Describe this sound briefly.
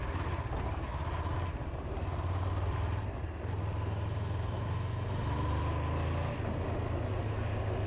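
Honda CB500X parallel-twin engine running under way, with wind rushing on the microphone.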